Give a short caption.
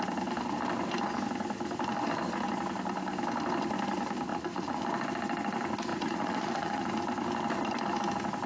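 Wooden treadle spinning wheel running steadily as wool is spun: the drive wheel, flyer and bobbin turning with an even mechanical whir that does not break.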